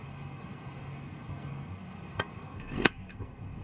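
A knife chopping through a raw carrot onto a slatted aluminium camp table: two sharp chops about two and three seconds in, the second the louder, over a steady low background hum.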